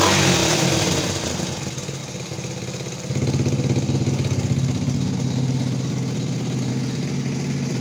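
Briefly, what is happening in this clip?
Honda Supra motorcycle's four-stroke single-cylinder engine, a freshly installed replacement engine, idling steadily.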